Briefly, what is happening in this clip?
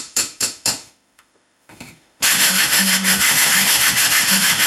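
Hammer and chisel chipping at brick edges.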